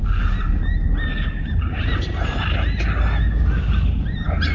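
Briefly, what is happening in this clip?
Coyote yips and howls.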